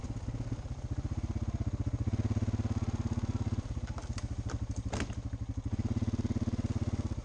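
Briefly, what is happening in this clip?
ATV engine running as the quad is ridden, its note rising and falling with the throttle.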